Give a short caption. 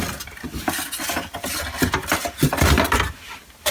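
Vented rear shield of a refrigerator being pulled off its back.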